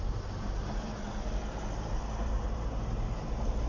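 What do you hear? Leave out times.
Engine and tyre noise of a moving car heard from inside the cabin: a steady low rumble.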